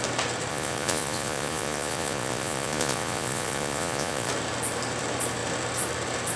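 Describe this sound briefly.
Outdoor evening ambience.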